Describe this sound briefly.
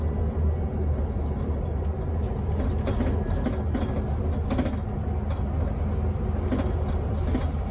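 Scania N270UD double-decker bus under way, heard from inside the upper deck: its nine-litre five-cylinder diesel runs at a steady pace with a deep drone and a steady hum, and the body gives short knocks and rattles now and then.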